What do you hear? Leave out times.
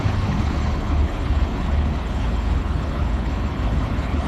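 XCMG XS143J vibratory road roller's Shanghai Diesel 114-series engine running steadily, a low even rumble with no change in pitch.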